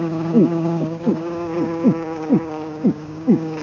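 A flying insect buzzing: a steady buzz with a quick downward swoop in pitch about twice a second.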